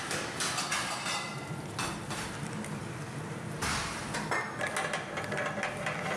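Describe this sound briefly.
Metal pots and utensils clattering, with many sharp knocks scattered through, over a steady background noise; a stainless steel saucepan is moved about on a gas hob's grate.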